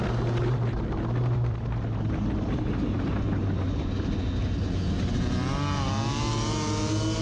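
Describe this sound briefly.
Lambretta RB20 two-stroke racing scooter engine running hard at high revs, its pitch shifting up and down with throttle and gear changes.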